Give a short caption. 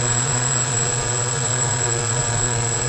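Brushless electric motor and propeller of an FPV model plane, heard through the onboard camera.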